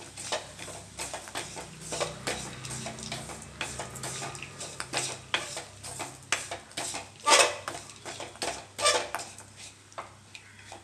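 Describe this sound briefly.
A wooden spatula stirring grated coconut and powdered jaggery in a stainless steel kadai, scraping and knocking against the pan in quick irregular strokes.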